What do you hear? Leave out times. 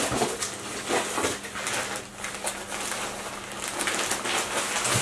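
Rummaging through fly-tying materials to find a rooster hackle: irregular rustling with small clicks and knocks.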